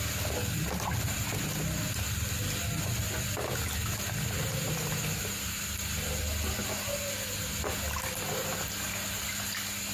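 Hands lifting soaked wild mushrooms out of a plastic basin of salt water and piling them into an aluminium pot: scattered splashes, drips and soft knocks.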